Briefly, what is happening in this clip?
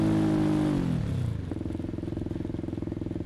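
Sport motorcycle engine accelerating hard, its pitch climbing and dropping back at each of four upshifts.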